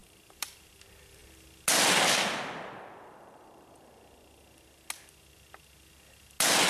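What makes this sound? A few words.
rifle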